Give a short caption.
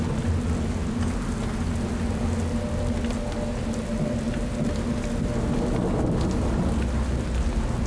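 Steady rain with a low, continuous thunder rumble, as a soundtrack effect.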